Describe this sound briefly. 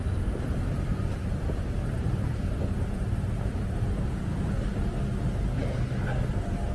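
Street traffic with a steady low hum.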